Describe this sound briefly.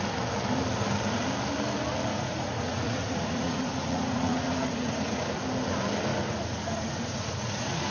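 Demolition derby cars' engines revving and running together in a loud, steady din, their pitch rising and falling as the cars push and ram.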